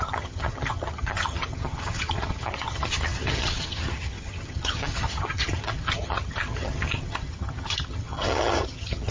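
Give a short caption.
A person chewing and biting mouthfuls of chicken biryani with rice and chicken leg, a steady run of irregular wet mouth noises and short clicks.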